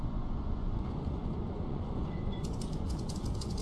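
Steady low drone of an airliner cabin in flight. In the last second and a half, the crinkling of a plastic bag of dog food being opened.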